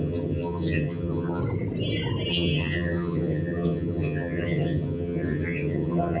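Steady low rumble of a pan of curry cooking on the stove, while small birds chirp on and off in the background, with a short trilling call about two seconds in.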